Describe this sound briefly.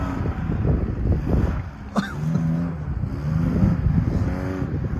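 Lada Niva engine revving under load as it climbs a muddy slope, its pitch rising and falling and its sound fading as it pulls away.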